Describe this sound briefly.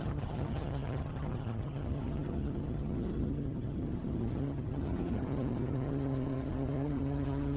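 Dirt bike engine running on the move under heavy wind buffeting on the microphone.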